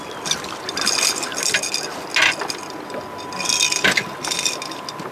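Hooked catfish thrashing and splashing at the water's surface beside a boat as it is fought in, in two bursts of splashing, with a few sharp knocks, the loudest about two and a half seconds in.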